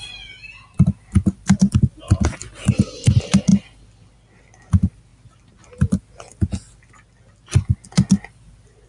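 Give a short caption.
Computer keyboard typing, keystrokes clicking in short bursts with pauses between them.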